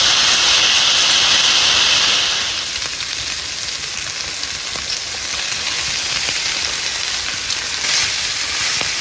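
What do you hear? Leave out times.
Chicken pieces sizzling in hot oil in a steel pan over a wood fire.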